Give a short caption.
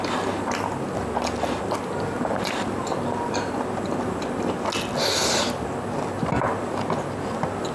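Close-up eating sounds: a person biting into and chewing sauced fried chicken, with many small wet mouth clicks.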